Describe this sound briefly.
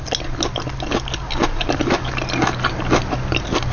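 A person chewing lightly cooked fresh broccoli that still has some crunch, a dense irregular run of small crunching clicks.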